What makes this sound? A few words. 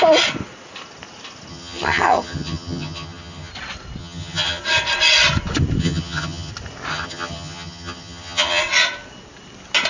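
spatula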